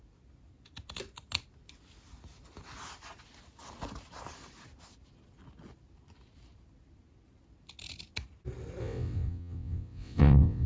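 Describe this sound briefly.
Scissors snipping through fabric.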